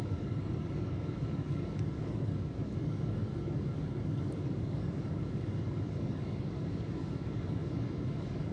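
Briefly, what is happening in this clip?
Boeing 777-200 cabin noise heard from a window seat beside the wing on approach: a steady low rumble of the engines and rushing air, with a faint steady whine above it.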